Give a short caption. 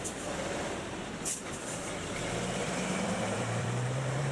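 Road traffic pulling away: a bus, a lorry and cars accelerating past one after another, their diesel engines rising in pitch and dropping back as they shift up through the gears, over a steady hum of tyre and engine noise.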